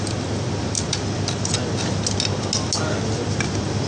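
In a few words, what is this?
phone housing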